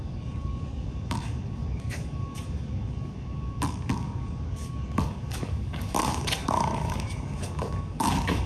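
Rubber handball slapped by hand and bouncing off the concrete court floor and wall during a rally: a series of sharp smacks with a short ringing echo. There are lighter taps in the first few seconds and louder smacks from about six seconds in.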